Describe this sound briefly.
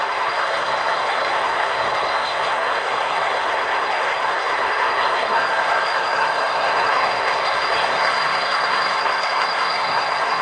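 HO-scale model diesel locomotives running on the layout.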